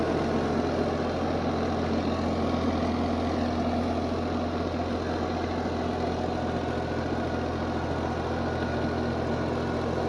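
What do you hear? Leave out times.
Al-Ghazi 480 tractor's three-cylinder diesel engine running steadily under load, driving a PTO rotavator that tills the soil. The engine keeps an even note without labouring.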